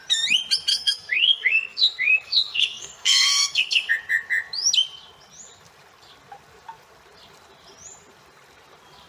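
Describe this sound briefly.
Bali myna calling.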